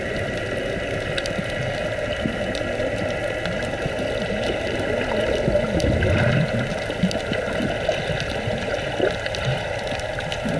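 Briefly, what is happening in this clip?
Underwater sound picked up by the camera: a muffled, steady wash of water with occasional gurgling and faint clicks.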